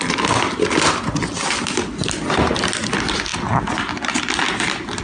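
Wrapping paper crinkling and crackling as it is folded and pressed tight around a box, with many sharp irregular crackles.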